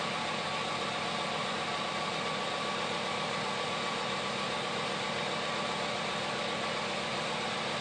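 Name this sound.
truck engine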